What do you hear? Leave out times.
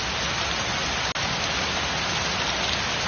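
A steady, even hiss like rain.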